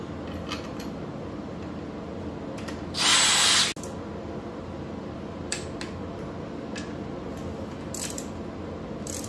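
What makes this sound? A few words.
cordless drill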